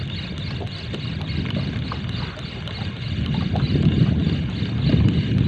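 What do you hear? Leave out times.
Low rumble of wind and choppy water around a small boat, swelling and easing, with faint ticks on top.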